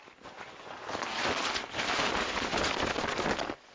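Poncho fabric rustling and crinkling as it is bunched and handled, a dense crackle that builds about a second in and stops just before the end.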